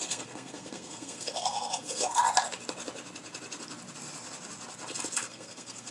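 Manual toothbrush scrubbing teeth with toothpaste in the mouth: quick, rasping back-and-forth bristle strokes, louder in spells at the start, around two seconds in and near the end.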